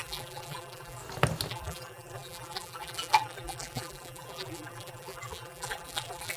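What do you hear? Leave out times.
A husky-malamute licking at its ceramic food bowl, with a few sharp knocks.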